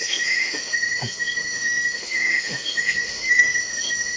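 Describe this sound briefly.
Night chorus of insects, crickets chirping steadily at several pitches at once, with a few soft rustles and knocks underneath.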